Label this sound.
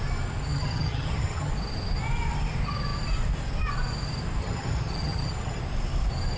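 rooster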